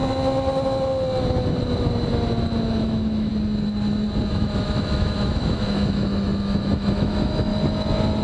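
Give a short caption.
2017 Suzuki GSX-R1000R's inline-four engine running at steady road speed.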